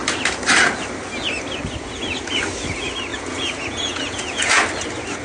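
A flock of hens clucking inside the coop, a steady stream of short, quick calls, broken by a few sharp knocks just after the start and a louder one about four and a half seconds in.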